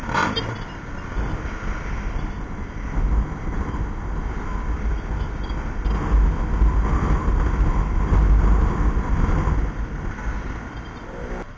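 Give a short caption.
Honda Click 150 scooter riding through city traffic: a strong, uneven low rumble of engine and wind on the bike-mounted camera's microphone, with traffic around it.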